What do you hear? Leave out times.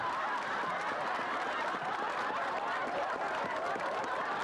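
Studio audience laughing loudly and steadily, with clapping mixed in.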